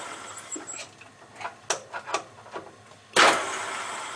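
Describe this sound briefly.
Metal clicks and knocks of a lathe being set up for knurling: a knurling tool mounted on the tool post and the cross slide moved.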